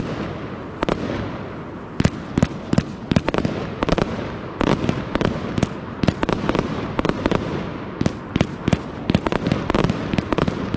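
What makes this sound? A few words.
firework cake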